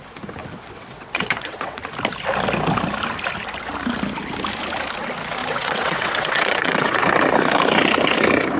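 Water churning and swishing from the propeller of a bow-mounted Minn Kota electric trolling motor as a small boat pulls away, growing to its loudest about seven to eight seconds in. A few sharp knocks in the first couple of seconds.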